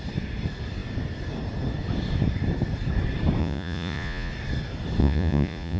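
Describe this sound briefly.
Mitsubishi F-2B's single F110 turbofan running at taxi power: a steady high turbine whine over a constant low rumble.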